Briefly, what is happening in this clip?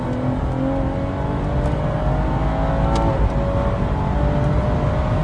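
Tuned BMW 340i's 3.0-litre turbocharged straight-six heard from inside the cabin under hard acceleration.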